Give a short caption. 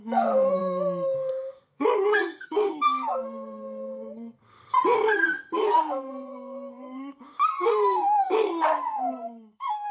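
Dog howling over and over.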